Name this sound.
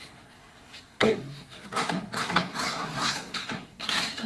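hand plane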